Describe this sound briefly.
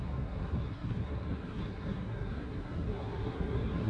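Honda 30 hp four-stroke outboard motor on a rigid inflatable boat running steadily under way, a continuous engine hum with steady tones over a noisy rush of wind and water.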